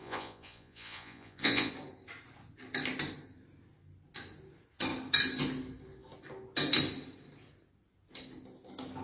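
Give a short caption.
Irregular metallic clicks, clinks and knocks of chrome angle-valve fittings and a hand tool being handled as the valves and braided flexible hoses are fitted.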